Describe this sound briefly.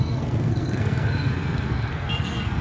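Road traffic of small motorbikes and scooters passing, with a steady low engine rumble.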